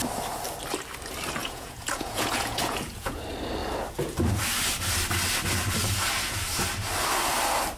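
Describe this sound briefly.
Hand scrubbing and wiping over stripped wood-veneer drawer fronts, a rough rubbing that swells and fades with each stroke.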